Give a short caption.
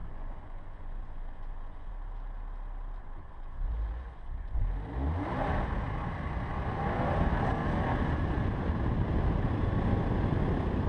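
Subaru BRZ tS driving, heard from a camera mounted outside on the hood: wind and road noise over the car's flat-four engine.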